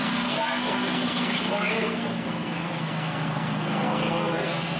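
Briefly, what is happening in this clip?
Engines of two street cars, a Corvette and a Camaro, pulling away from a standing start and running side by side, a steady engine drone.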